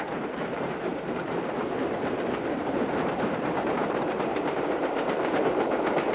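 LNER V2 class steam locomotive No. 4771 Green Arrow working hard at the head of a train: a rapid, even stream of sharp exhaust beats from its three cylinders over the rumble of the train, growing louder toward the end as it draws near.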